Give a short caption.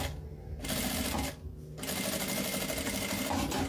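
Jack A4 single-needle industrial lockstitch machine sewing in short runs, stopping and restarting several times with brief pauses in between.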